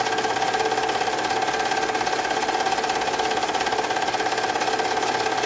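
Film projector running, a steady whirring clatter with a fast, even flutter and a constant whine, with no change in pace.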